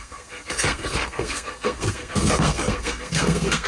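A dog panting faintly, in short irregular breaths.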